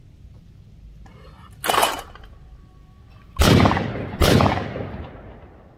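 A clay thrower flings a target with a short rushing sound about one and a half seconds in. Then a Tristar Trinity 16-gauge over-and-under shotgun fires both barrels, two shots less than a second apart, each fading out slowly.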